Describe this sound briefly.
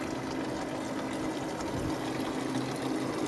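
A 12-volt car radiator fan running steadily with a low hum inside an evaporative swamp cooler, along with water running from its 12-volt marine sump pump.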